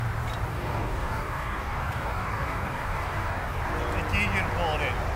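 Steady low outdoor background noise, with faint distant voices from about four seconds in.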